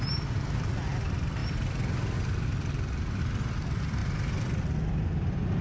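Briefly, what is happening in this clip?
Motor scooters and motorbikes running in slow, crowded street traffic, a steady low rumble with voices of people mixed in.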